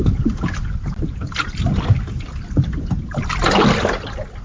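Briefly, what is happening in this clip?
Water slapping and sloshing against the hull of a small fishing boat rocking on a choppy sea, with wind buffeting the microphone.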